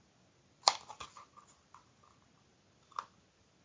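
Small handling noises from a plastic drive enclosure and its rubber strap being flexed by hand: a sharp click about a second in, a few faint ticks just after it, and another small click near the end.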